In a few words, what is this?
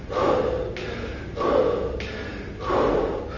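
breathing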